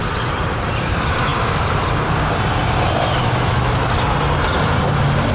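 A vehicle engine running close by with a steady low rumble, growing gradually louder as it nears.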